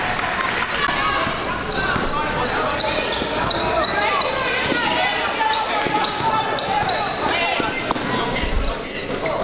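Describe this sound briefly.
Live basketball game in a gym: the ball bouncing on the hardwood court under a steady din of spectators' voices and shouts, echoing in the large hall.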